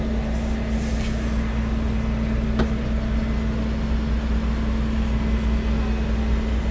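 Steady low mechanical hum with a constant tone, with a faint click a little under three seconds in.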